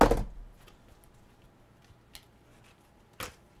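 A sharp knock on the desk about a quarter-second in, then quiet handling with two short, faint scrapes or rips as a tennis shoe is being torn apart by hand.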